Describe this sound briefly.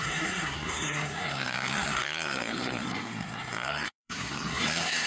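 Dirt bike engines revving up and down through the gears as motocross bikes race round the track, several pitches overlapping and rising and falling.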